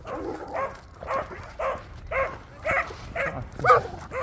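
A dog barking and yipping over and over, short pitched barks at about two a second.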